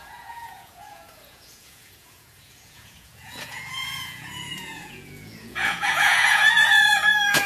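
Rooster crowing: a fainter crow about halfway through, then a loud, long crow about six seconds in.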